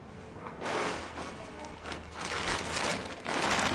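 Plastic packets crinkling and rustling as they are handled and rummaged through. The sound starts about a second in and is loudest near the end.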